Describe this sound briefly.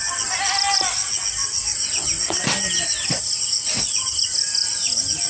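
Rural outdoor ambience: a steady, high-pitched, pulsing insect chorus, with occasional short distant calls and a couple of faint clicks.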